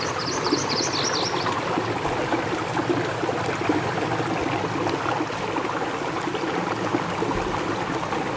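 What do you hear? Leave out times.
Shallow creek running over a sandy, rocky bed: a steady rush and trickle of water.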